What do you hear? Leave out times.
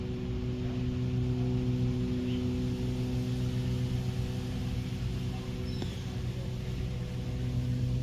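A steady low mechanical hum with an even pitch, like a motor or compressor running.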